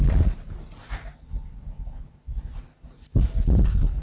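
Low thuds and rubbing noises come in two bursts, one right at the start and a longer one late on, with a few softer knocks between.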